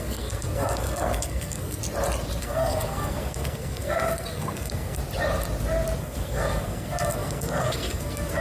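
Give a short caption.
Tabby cat eating wet cat food close to the microphone.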